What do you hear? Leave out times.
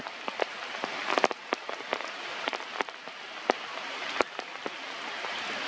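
Rain falling steadily: a dense hiss with many sharp drops striking close by.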